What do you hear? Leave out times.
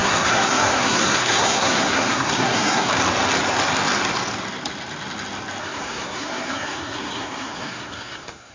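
OO gauge model train running along the track: the whir of its small electric motor and its wheels on the rails.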